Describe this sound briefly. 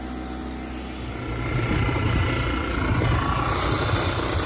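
Dirt bike engine running steadily.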